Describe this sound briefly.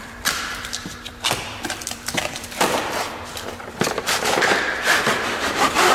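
Handling noise from unpacking a cardboard box of sockets: plastic wrap and cardboard rustling, with scattered clicks and taps as the box end is slit open and its flap pulled back.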